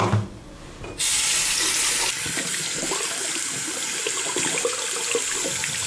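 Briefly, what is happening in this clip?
Bathroom tap running into a ceramic washbasin, the water splashing over cupped hands as they are rinsed.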